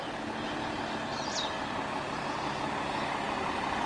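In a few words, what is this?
car engine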